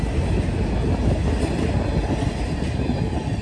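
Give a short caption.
Freight train cars (covered hoppers and tank cars) rolling past: a steady rumble of steel wheels on rail, clacking over the joints.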